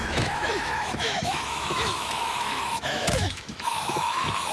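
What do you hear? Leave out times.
Zombie growling and snarling as it grapples with a person, with grunts and gasps of the struggle and a few sharp thuds.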